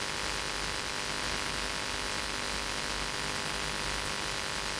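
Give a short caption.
Steady hiss with a faint electrical hum and no speech: the recording's own background noise, unchanging throughout.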